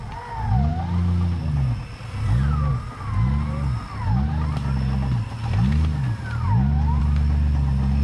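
Off-road Jeep Cherokee's engine revved up and down about once a second, then held at high revs from about seven seconds in, as it churns through deep mud.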